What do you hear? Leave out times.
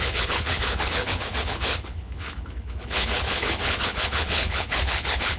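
Sandpaper rubbed by hand across the front edge of a C5 Corvette's composite front fender to sand it flat. It goes in rapid back-and-forth strokes, in about five bouts with short pauses between them.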